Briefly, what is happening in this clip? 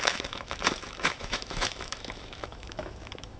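Kitchen prep handling sounds: several stretches of rustling and crinkling, with scattered sharp clicks and knocks in between.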